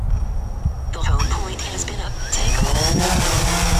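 DJI Phantom 3 Standard quadcopter's motors starting up for automatic takeoff: a rising whine about two and a half seconds in, settling into the steady buzz of the spinning propellers. Wind rumbles on the microphone.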